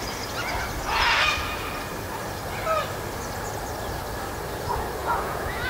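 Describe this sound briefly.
Birds calling.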